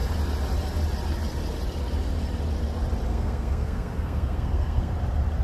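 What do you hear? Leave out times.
Jaguar XJL engine idling, a steady low hum.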